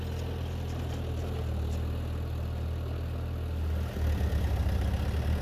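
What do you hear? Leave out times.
Diesel engines of heavy earthmoving machinery running steadily with a low hum.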